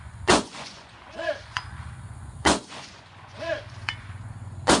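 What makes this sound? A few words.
rifle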